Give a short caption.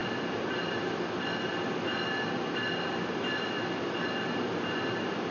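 Steady loud running noise of an NJ Transit bilevel commuter train standing at an underground station platform.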